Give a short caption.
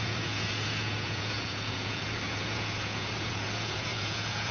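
Beriev Be-200 amphibious jet's turbofan engines running steadily at taxi power as the plane rolls down a slipway toward the water: a steady whine over a low hum.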